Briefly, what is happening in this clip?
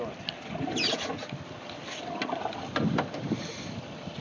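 Wind on the microphone and water moving around a small fishing boat, with a few sharp knocks and brief low voices in between.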